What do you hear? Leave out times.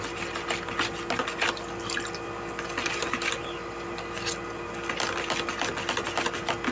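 A utensil stirring vinegar with diced cucumber and chilies in a plastic tub: rapid, irregular clicking and tapping against the plastic with light sloshing of liquid, over a steady low hum.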